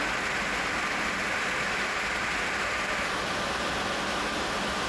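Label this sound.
background noise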